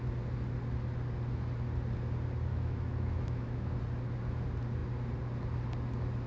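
A steady low hum under a constant background hiss, with a few faint clicks.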